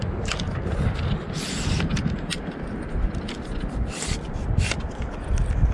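Trekking poles handled close to the microphone as they are adjusted: a few sharp clicks from the lever-lock clamps and short scraping rubs of the shafts and grips.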